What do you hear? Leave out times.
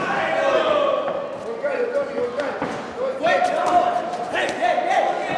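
Shouting voices from ringside throughout a kickboxing exchange, broken by several sharp smacks of gloved punches and kicks landing, in a large hall.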